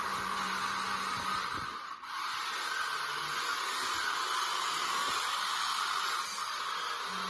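Small electric motors of a homemade radio-controlled toy tractor with a snow-blower attachment, whirring steadily, with a brief dip about one and a half seconds in.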